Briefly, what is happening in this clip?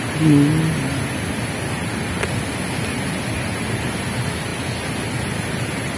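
Steady hiss of outdoor background noise.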